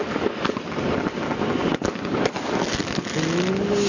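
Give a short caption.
Fireworks going off all across a city: a continuous din of crackling and banging rockets and firecrackers from many directions.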